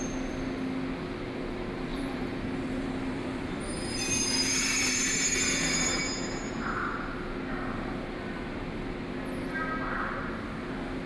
Sitting on the station platform waiting for the train, Station broadcast messages, More and more students appear, Binaural recordings, Sony PCM D50+ Soundman OKM II
Keelung City, Taiwan, 7 November 2013, 16:30